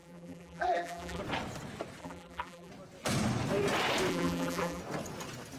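A man's loud shout about half a second in, then a sudden loud rush of noise with voices mixed in, about two and a half seconds in, that lasts over a second and fades: costaleros raising the rehearsal float on the capataz's call for the first lift.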